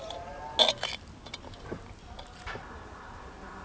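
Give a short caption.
Spoon mixing chopped onion, minced meat and spices in a ceramic bowl: faint soft squishing.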